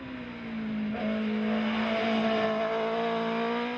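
Hillclimb race car passing at high revs on a wet road: one steady, high engine note that grows louder to a peak about two seconds in, then falls slightly in pitch as the car pulls away.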